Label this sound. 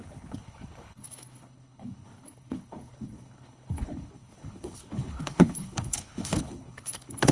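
fish handling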